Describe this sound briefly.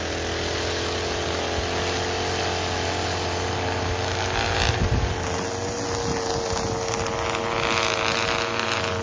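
Gas string trimmer engine running at a steady high speed.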